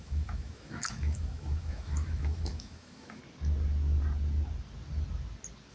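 Low rumble on the microphone that comes and goes, with a few faint sharp clicks and light water sounds of a hand working in a tub of water.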